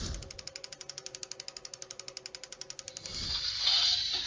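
Rapid, even mechanical clicking like a ratchet or turning gears, about twelve clicks a second, with a short whoosh at the start. It stops about three seconds in and gives way to a louder scraping, handling noise.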